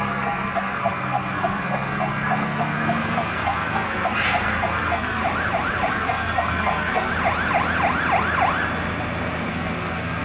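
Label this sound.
siren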